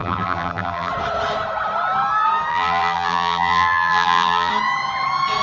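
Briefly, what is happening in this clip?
Several fire-engine sirens wailing at once, their rising and falling pitches overlapping.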